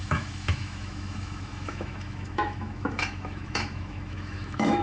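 Chopped aubergine scraped out of a glass bowl with a wooden spatula into a pan of sizzling tomato sauce: a low, steady sizzle under a handful of knocks and taps, the loudest near the end with a brief ring.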